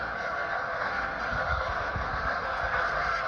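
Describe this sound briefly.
A large flock of wild geese calling continuously as they fly overhead, a dense unbroken chorus of many overlapping calls.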